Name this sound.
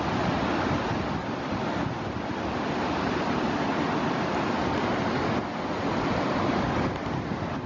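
rushing noise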